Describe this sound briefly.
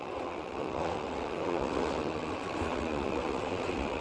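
Toei Asakusa Line subway train running along the station platform.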